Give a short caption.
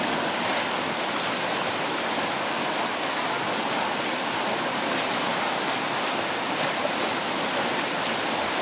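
River whitewater rapids rushing, a loud, steady roar of churning water.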